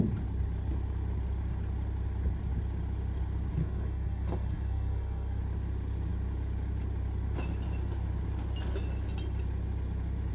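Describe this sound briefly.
Mack MR garbage truck's diesel engine idling steadily. A few sharp knocks and thuds come from recyclables being tossed into the McNeilus rear-loader hopper.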